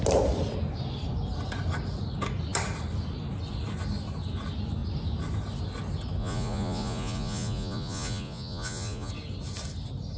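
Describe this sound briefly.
Sharp metallic clicks and knocks, with a run of rapid ratchet clicking, as a 12mm socket wrench tightens the bolts holding a metal skid plate. A steady low hum runs underneath.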